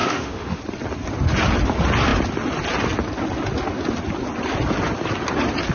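Strong wind gusting across the microphone in stormy weather, with the heaviest gusts about one and a half and two and a half seconds in, and faint scattered ticks.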